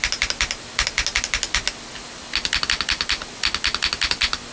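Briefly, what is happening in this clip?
Typing on a Monsgeek M1W mechanical keyboard with Akko Piano V3 Pro switches, ST DS PBT keycaps, and plate/PCB foam plus a VHB sheet for dampening.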